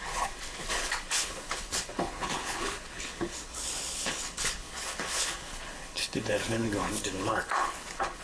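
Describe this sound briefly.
Hand plane taking shavings off a wooden part.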